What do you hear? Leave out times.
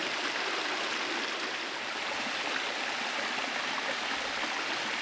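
Steady rushing of running water, its character shifting a few times.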